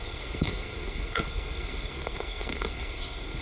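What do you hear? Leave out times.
Hands and a pointed stick scraping and digging in forest soil to uncover a spruce root.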